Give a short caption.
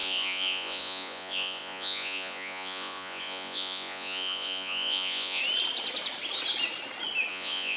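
Many songbirds chirping and trilling at once, a dense chorus of short, quick notes over a steady background hiss.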